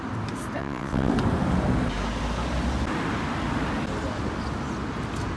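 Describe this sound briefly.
Outdoor street ambience: a steady traffic rumble with low, indistinct voices.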